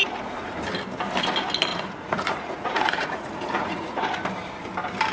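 Plastic Duplo construction toys being moved by hand, making scattered clicks, clacks and light rattles. A brief loud tone sounds at the very start.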